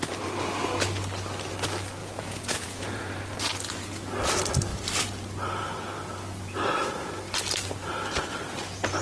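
Footsteps on a dirt-and-stone forest trail: irregular sharp scuffs and crunches of a walker climbing, with the hiker's breathing between them.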